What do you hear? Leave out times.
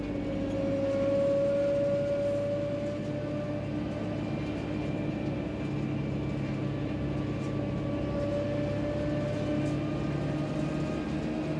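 Tractor's diesel engine running steadily at road speed.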